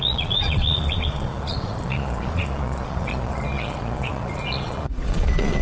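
Small birds chirping over a low steady outdoor rumble: a quick run of chirps in the first second, then scattered single chirps. About five seconds in the sound cuts to quieter room tone.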